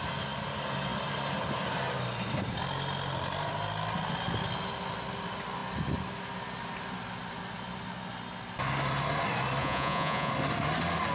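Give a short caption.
Kubota farm tractor's diesel engine working under load as it pushes through brush, its pitch rising and falling.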